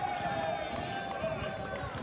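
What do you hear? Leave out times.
Indoor volleyball play: the ball being struck and bouncing on the wooden sports-hall court, with repeated sharp impacts, a few short high sneaker squeaks and players shouting calls, all echoing in the large hall.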